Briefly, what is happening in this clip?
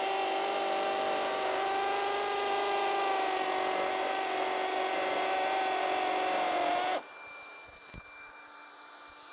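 Kobalt XTR cordless hammer drill in hammer mode at speed two, drilling into a concrete block: a steady motor whine over a dense hammering rattle.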